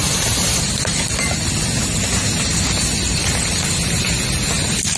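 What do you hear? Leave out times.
Clinks and scrapes of a metal spoon against a small stainless steel cup, in several short bursts, as instant coffee is stirred, over a steady hiss.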